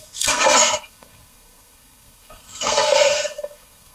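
A sharp click, then two faint breathy exhales about two seconds apart.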